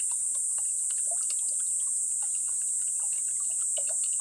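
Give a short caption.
A steady, loud, high-pitched insect drone jumps in pitch a few times. Beneath it, aged vinegar trickles from a bottle into a large glass of liquid, with small scattered splashes and drips.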